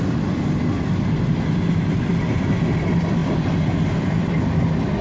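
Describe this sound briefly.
Freight cars (tank cars, a boxcar and a lumber flatcar) rolling past close by, steel wheels running on the rails in a loud, steady low rumble.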